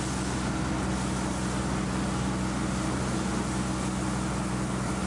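Fire hose spraying a jet of water, a steady rushing hiss, over a constant low machine hum.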